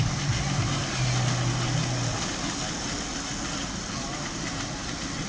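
Miniature railway locomotive running steadily as it hauls a riding train away, its low hum fading out about two seconds in.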